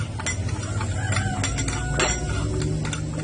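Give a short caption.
Metal parts of a Canon air rifle (brass barrel and tube) clinking and knocking against each other as they are handled and fitted together by hand, in a run of irregular clicks.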